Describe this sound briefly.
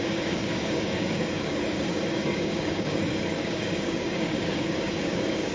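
Butane gas torch on a screw-on canister, burning steadily: an even, unchanging rush of gas and flame that holds at one level throughout.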